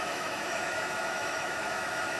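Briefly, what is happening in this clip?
Handheld craft heat tool running with a steady blowing whine, drying wet colour on cardstock.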